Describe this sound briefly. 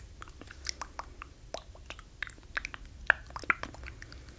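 Close-up mouth sounds into a microphone with a furry windscreen: many small wet clicks and lip smacks, scattered irregularly, over a steady low rumble.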